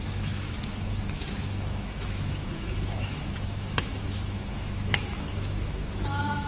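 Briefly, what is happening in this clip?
A low, steady hum runs underneath.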